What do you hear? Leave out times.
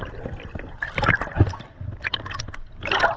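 Water sloshing and gurgling, broken by many irregular clicks and knocks.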